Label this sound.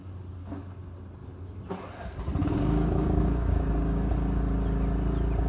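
riding mower engine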